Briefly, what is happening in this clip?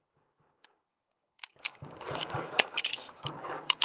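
Rock Island Armory 1911 pistol firing a course of fire: about twenty sharp shots, mostly in quick pairs, with pauses between strings where the shooter moves.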